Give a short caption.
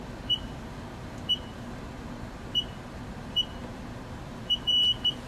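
Car wash code-entry keypad beeping as its buttons are pressed.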